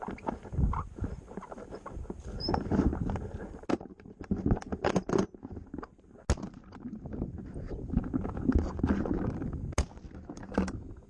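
Footsteps crunching over dry grass and loose rock on a steep slope, irregular and uneven, with sharp clicks and knocks from the carried shotgun and its mounted camera.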